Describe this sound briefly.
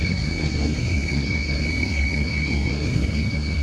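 Cabin noise of a Tupolev Tu-154M airliner climbing out after takeoff, heard from inside the cabin. Its rear-mounted Soloviev D-30KU-154 turbofans make a steady deep rumble with a thin high whine held at one pitch.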